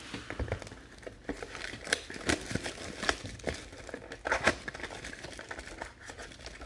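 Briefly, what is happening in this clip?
A cardboard trading-card hobby box being opened and its baseball card packs handled and torn open: irregular crinkling, rustling and tearing of the shiny pack wrappers and cardboard flaps, with many sharp crackles.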